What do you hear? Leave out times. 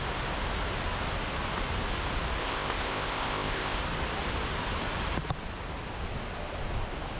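Waterfall.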